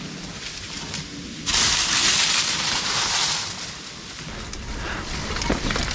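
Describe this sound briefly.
Trek Fuel EX mountain bike riding a dirt singletrack trail.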